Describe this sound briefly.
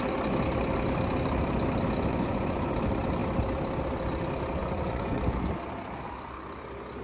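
Mack MP7 10.8-litre straight-six diesel idling steadily, growing louder and softer in turn.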